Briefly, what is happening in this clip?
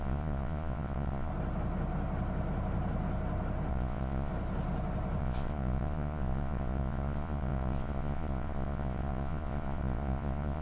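Mitsubishi Fuso Aero Midi (TKG-MK27FH) city bus under way, heard from inside the cabin: a steady diesel engine drone with road noise, and a few faint clicks and rattles.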